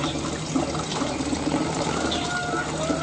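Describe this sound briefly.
Steady trickling water with sparse, short, faint chirps from small aviary birds.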